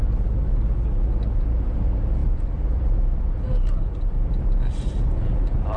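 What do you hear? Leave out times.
In-cabin sound of a 2014 Suzuki Karimun Wagon R with its small three-cylinder engine cruising at about 100 km/h in fifth gear: a steady low drone of engine, tyres and wind. Talking comes over it at intervals.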